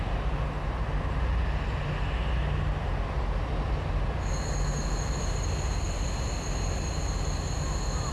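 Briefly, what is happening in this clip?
Steady low rumble of distant heavy machinery with wind noise on the microphone.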